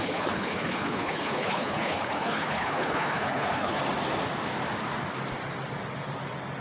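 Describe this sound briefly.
Class 150 Sprinter diesel multiple unit pulling away from a station, its underfloor diesel engines working under power as the coaches roll past on the rails.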